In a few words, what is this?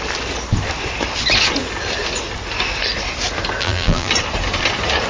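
trampoline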